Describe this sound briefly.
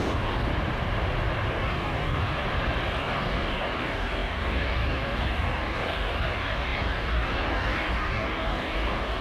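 Boeing 777 freighter's twin GE90 turbofan engines at taxi power, a steady jet engine noise with a strong low end that holds level as the aircraft rolls past.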